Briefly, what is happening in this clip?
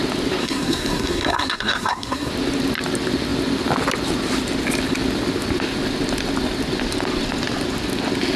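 Fried eggs and sausages sizzling in a frying pan.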